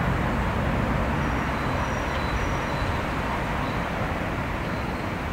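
Steady outdoor background rumble, with faint short high bird chirps now and then.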